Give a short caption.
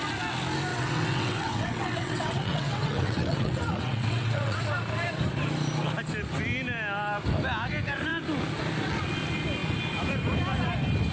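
Several motorcycle engines running at riding speed, with people shouting over them.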